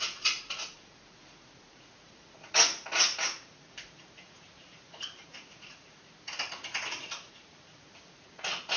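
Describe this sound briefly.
A small knife blade scraping burrs off the hacksaw-cut edge of an Air Wick air freshener's black plastic casing, in several short runs of quick scraping strokes with pauses between.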